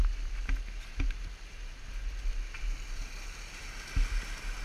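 Whitewater rushing over a low river weir, a steady hiss with a low rumble on the microphone and a few light knocks.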